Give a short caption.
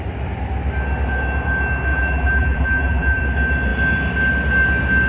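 Union Pacific diesel locomotive approaching, its low engine rumble growing gradually louder.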